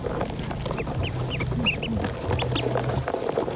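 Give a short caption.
A crowd of domestic ducklings peeping, short high peeps scattered throughout, with light rustling, over a low hum that starts and stops in short stretches.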